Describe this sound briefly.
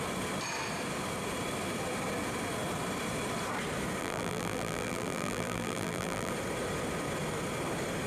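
Chicken pieces deep-frying in large iron woks of oil, a loud steady sizzle mixed with the hiss of the gas burners beneath.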